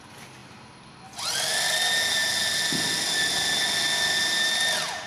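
Bag-closing stitching machine running: its motor whines up to speed about one and a half seconds in, runs at a steady high pitch for a few seconds, then winds down and stops near the end.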